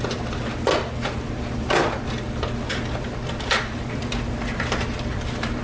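Package of Mueller's pot-size spaghetti being worked open by hand: four sharp crackles or snaps about a second apart, with fainter ticks between, over a steady low hum.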